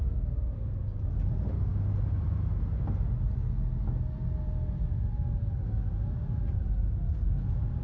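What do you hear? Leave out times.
Volvo B7RLE bus under way, heard from the rear of the saloon: the six-cylinder diesel runs with a deep rumble and a whine that rises and falls in pitch with road speed, and the interior gives light rattles and clicks.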